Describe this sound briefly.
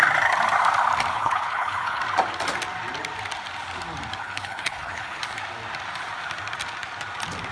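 A model diesel locomotive and its coaches running along the track.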